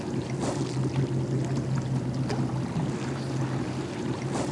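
Outdoor ambience at the water's edge: a steady low hum under a light wash of noise, with a couple of faint ticks.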